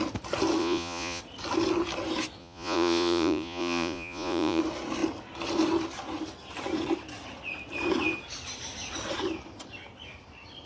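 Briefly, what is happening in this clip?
A cow being hand-milked: milk squirting from the teats in alternating streams into a metal bucket, in an even rhythm of squirts.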